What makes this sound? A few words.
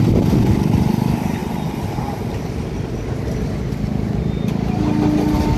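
vehicle engine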